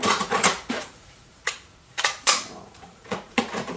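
A string of irregular light clicks and taps: small hard plastic craft items such as clear stamps, acrylic blocks and stamp packaging being handled and set down on a craft desk.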